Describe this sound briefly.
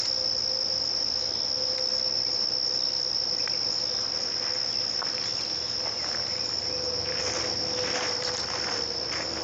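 Steady high-pitched insect chorus trilling without a break, over a fainter steady lower hum, with a few faint scratches and rustles now and then.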